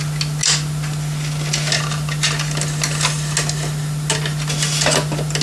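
Scattered light clicks and taps of plastic parts being handled against a metal computer case, with the sharpest click about half a second in and a small cluster near the end. A steady low hum runs underneath.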